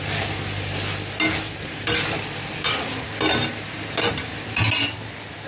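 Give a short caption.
Metal spatula stirring and scraping potato-and-eggplant curry frying in a steel kadhai.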